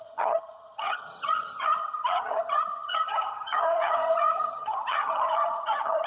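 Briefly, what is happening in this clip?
A pack of rabbit-hunting hounds barking and baying over one another in a fast, unbroken chorus as they run a rabbit's track.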